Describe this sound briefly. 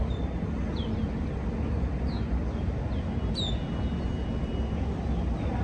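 Small birds chirping.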